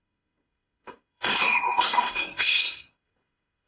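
A cheap glass cutter working a quarter-inch-thick mirror: three harsh strokes about half a second apart, starting about one and a half seconds in, with the glass ringing clearly through them.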